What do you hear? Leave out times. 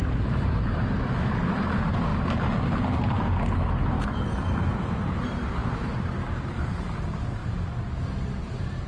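City street ambience: traffic noise from passing cars.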